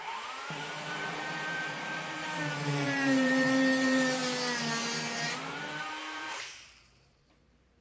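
Handheld rotary tool on a flexible shaft spinning up to a high whine, dropping somewhat in pitch and getting louder in the middle as its bit is worked along the cardboard box's lid seam, then rising again and winding down about six and a half seconds in.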